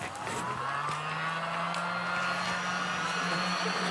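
A backpack vacuum cleaner's electric motor switched on: a whine that rises in pitch as it spins up over the first second, then runs steadily with a low hum.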